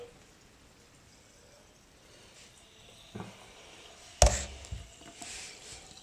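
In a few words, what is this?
handling noise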